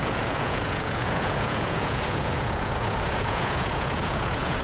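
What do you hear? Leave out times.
Go-kart engine running while the kart is driven around the track, heard from the driver's seat under a heavy low rumble. Its note drifts gently up and down with the throttle.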